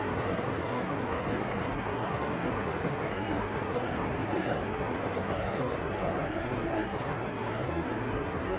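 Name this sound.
waterfall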